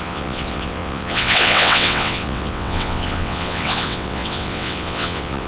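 A hooked bass thrashing and splashing at the water's surface as it is reeled in to the bank. The biggest splash comes about one and a half seconds in, followed by a few smaller splashes.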